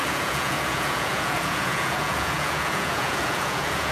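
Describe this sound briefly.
PP/PE film squeezing and drying machine running steadily under load, pressing film into granules: a loud, even mechanical noise with a faint steady high whine.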